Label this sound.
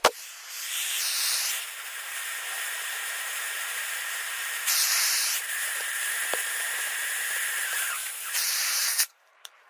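cutting torch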